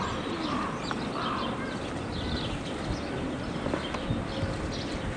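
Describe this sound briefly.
Small birds chirping in short, repeated calls over a steady low background noise.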